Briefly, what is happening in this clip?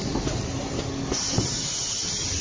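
Jumbo-roll toilet paper production machinery running: a loud, steady high hiss over a mechanical rumble.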